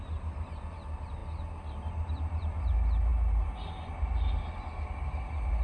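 Wind buffeting the microphone in gusts, a low rumble that swells twice, with a small bird chirping repeatedly over it in short falling notes.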